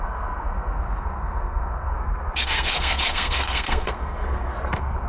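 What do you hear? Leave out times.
Japanese pull-saw cutting through a thin wooden pole.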